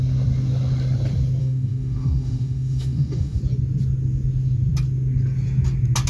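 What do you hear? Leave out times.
A steady low hum over rumbling wind noise on the microphone.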